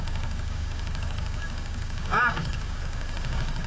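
A 4x4 off-roader's engine running steadily at low revs, heard from inside the cab as a low rumble, with a brief voice sound about two and a half seconds in.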